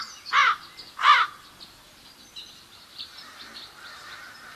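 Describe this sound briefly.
Crows cawing: runs of harsh caws.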